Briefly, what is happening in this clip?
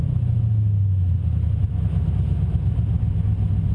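1999 Camaro Z28's V8 idling through long-tube headers and a Borla dual exhaust with an H-pipe, a loud, steady low exhaust note.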